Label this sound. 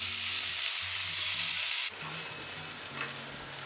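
frying pan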